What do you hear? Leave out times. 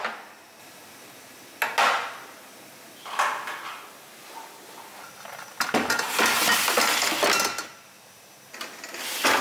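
Glass bottles and a glass jug clinking and knocking against each other and against hard plastic storage boxes as they are handled, with the loaded boxes set down on a countertop and a cabinet shelf.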